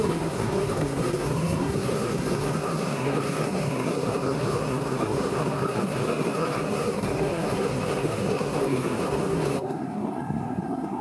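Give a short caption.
Steady rushing of a propane torch flame singeing the hair off a hog carcass.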